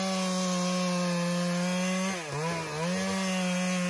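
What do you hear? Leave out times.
Stihl MS 382 two-stroke chainsaw with a 25-inch bar ripping lengthwise along a red meranti log, running at high revs under load.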